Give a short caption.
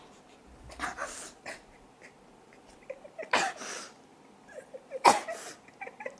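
A person's short, stifled vocal bursts: breathy snorts and gasps held back behind a hand.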